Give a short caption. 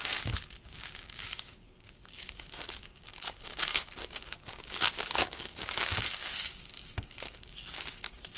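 Trading-card packs being torn open and their shiny plastic wrappers crinkled, in irregular bursts of crackling all through, with cards handled and stacked in between.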